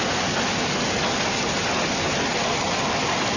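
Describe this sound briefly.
Steady rush of water washing over a shaking table in a tin-sand separating plant, mixed with the even hum of the running machinery.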